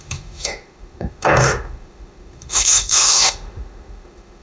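Snap-off utility knife slicing excess 3M 1080 vinyl wrap film off a metal grill bar. A few light clicks, a short scrape about one and a half seconds in, then a louder, longer hissing scrape around three seconds in.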